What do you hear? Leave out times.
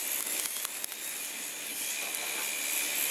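Mini indoor RC helicopter's small electric motor and rotor whirring with a high whine, held over charcoal briquettes as a blower to fan them.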